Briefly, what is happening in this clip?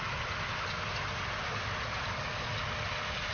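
John Deere S780 combine harvesting corn: a steady, unbroken drone of engine and threshing machinery.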